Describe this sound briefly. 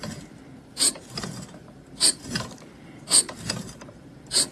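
A hand scraping tool cutting grooves into a dark-surfaced metal block, stroke after stroke.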